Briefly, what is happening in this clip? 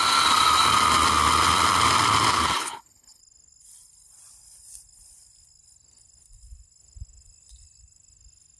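Craftsman V20 10-inch cordless electric chainsaw cutting into a hardwood stump.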